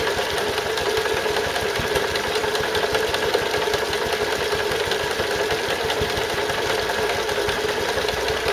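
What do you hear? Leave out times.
Wolseley WD2 stationary engine running steadily, belt-driving a Stuart Turner water pump, with a fast, even knocking tick and water pouring from the pump's outlet. The pump's remaining knock is of uncertain cause, which the owner wonders may be a valve.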